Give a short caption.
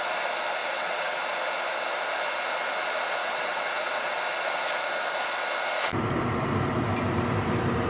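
Concord gas furnace running with its burners lit and circulating blower on: a steady rush with several steady hum tones.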